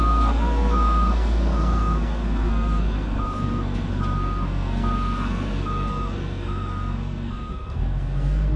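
Construction machine's reversing alarm beeping in an even rhythm, about three beeps every two seconds, over its running engine. The beeps stop about seven and a half seconds in and the engine gets louder.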